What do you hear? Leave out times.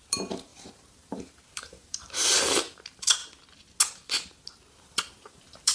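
Snow crab leg shells cracked and peeled apart by hand, with many short, irregular crackles and snaps, and eating sounds from the mouth in between.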